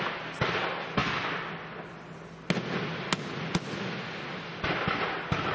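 Aerial firework shells bursting in a display: about nine sharp bangs, irregularly spaced, each trailed by a hissing crackle of falling stars.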